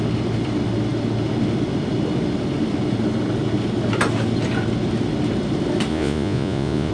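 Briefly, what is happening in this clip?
Cabin of a standing Toyohashi Railway 3500-series tram.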